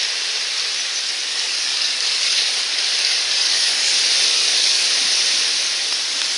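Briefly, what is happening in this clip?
A steady, even hiss of outdoor background noise, like rushing water, with no distinct events in it.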